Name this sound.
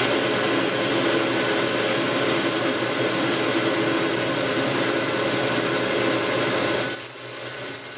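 metal lathe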